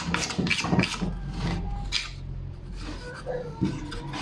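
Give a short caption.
Abrasive rubbing on scorched wood: rapid back-and-forth scraping strokes by hand over the burnt surfaces, in bursts with short pauses.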